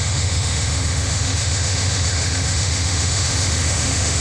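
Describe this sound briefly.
GE D9-40BBW and EMD SD40T-2 diesel-electric freight locomotives running past close by.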